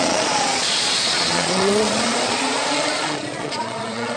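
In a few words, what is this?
race car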